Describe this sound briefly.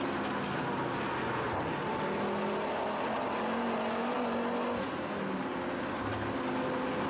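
Tuned Volvo 850 T5R's turbocharged inline five-cylinder engine, heard from inside the cabin, running hard. Its note rises and falls repeatedly as the car accelerates and lifts for corners.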